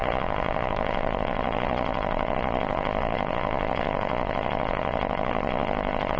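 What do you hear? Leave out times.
Kioti CK2610 compact tractor's three-cylinder diesel engine running steadily as the tractor drives, heard from the operator's seat.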